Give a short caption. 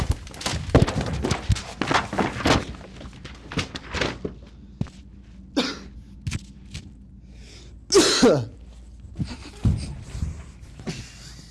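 A person scuffling and falling against a wall and floor: a dense run of knocks and thumps.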